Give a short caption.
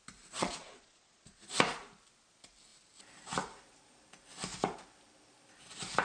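Peeled apples being chopped with a cleaver on a wooden cutting board.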